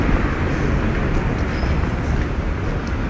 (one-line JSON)
{"title": "Grimmstraße, Berlin, Deutschland - Soundwalk Grimmstrasse", "date": "2018-02-09 15:15:00", "description": "Soundwalk: Along Grimmstrasse\nFriday afternoon, sunny (0° - 3° degree)\nEntlang Grimmstrasse\nFreitag Nachmittag, sonnig (0° - 3° Grad)\nRecorder / Aufnahmegerät: Zoom H2n\nMikrophones: Soundman OKM II Klassik solo", "latitude": "52.49", "longitude": "13.42", "altitude": "36", "timezone": "Europe/Berlin"}